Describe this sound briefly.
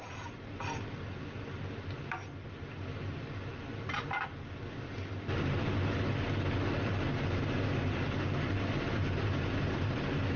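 Kitchen knife slicing chives on a wooden cutting board.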